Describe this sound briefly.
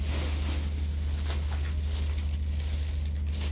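Thin plastic shopping bags rustling as they are picked up and lifted, over a steady low hum.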